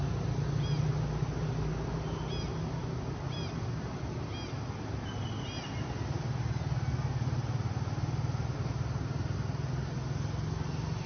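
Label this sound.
engine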